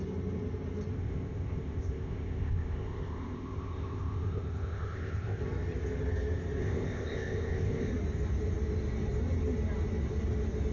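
Airport shuttle train running with a steady low rumble and hum. Its motor whine rises in pitch over several seconds as it picks up speed.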